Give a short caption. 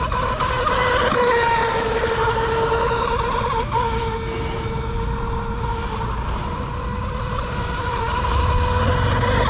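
Tenshock brushless motor of an RC mini mono speedboat at full throttle.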